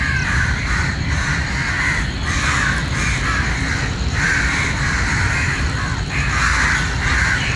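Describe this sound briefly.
House crows cawing, many short calls overlapping almost without a break, over a steady low rumble of background noise.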